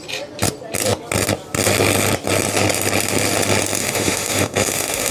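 Electric arc welding crackling steadily over a low, even hum, starting about one and a half seconds in after a few sharp clicks.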